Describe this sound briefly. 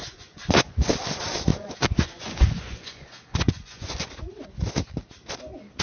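Handling noise of a phone held with its microphone covered: irregular rubbing and scraping with sharp bumps.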